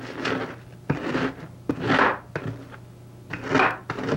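Ginger snap cookies crunching and crackling inside a plastic bag as they are crushed into fine crumbs under a wooden rolling pin, in about five separate strokes, the loudest about two seconds in.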